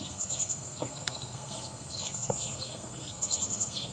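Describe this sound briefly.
A steady, high-pitched insect trill.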